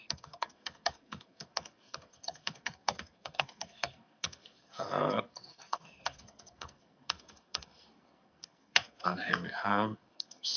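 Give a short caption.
Typing on a computer keyboard.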